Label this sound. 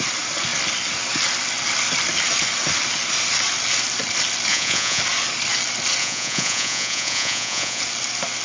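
frying food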